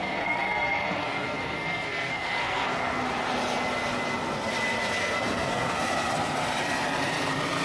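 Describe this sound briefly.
Airbus A320 jet engines on final approach: a steady jet rumble with a high whine that drifts slightly lower in pitch, growing louder as the airliner comes closer.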